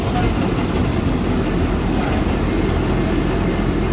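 A truck's diesel engine and road noise heard steadily from inside the cab while driving at speed.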